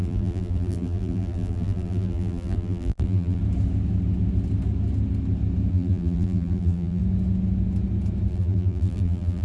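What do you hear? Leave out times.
Intercity bus's engine and tyres droning steadily, heard from inside the cabin.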